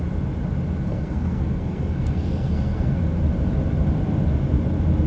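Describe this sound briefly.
Steady low rumble of a car's engine and tyres heard from inside the cabin while driving.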